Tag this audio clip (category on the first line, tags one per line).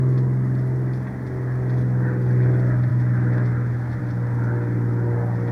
Soundscapes > Nature
soundscape
raspberry-pi
field-recording
Dendrophone
weather-data
phenological-recording
data-to-sound
sound-installation
natural-soundscape
modified-soundscape
alice-holt-forest
artistic-intervention
nature